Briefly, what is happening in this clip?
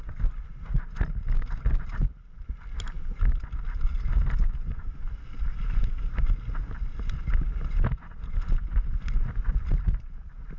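Mountain bike descending a rocky dirt trail, heard from a rider-mounted camera: wind buffeting the microphone in a heavy rumble, the tyres rolling over dirt and rock, and frequent knocks and rattles as the bike hits bumps.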